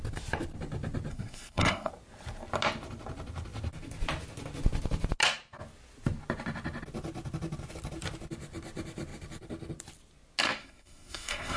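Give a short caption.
Scattered thuds and knocks from handling things.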